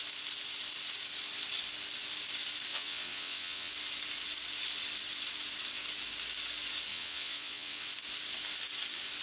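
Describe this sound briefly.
Sesame-crusted tuna blocks sizzling steadily on a hot steel plancha as they are seared on each face for a rare tataki. Now and then a steel spatula scrapes the plate as the pieces are turned onto their sides.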